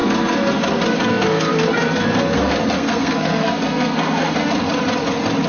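Old steel-wheeled tractor engine running under load while pulling a plough, its firing beating out a steady, even rhythm.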